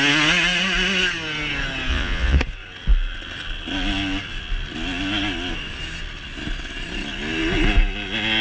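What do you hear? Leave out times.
Motocross dirt bike engine heard from on board while riding, revving up and dropping back again and again as the throttle is worked around the track.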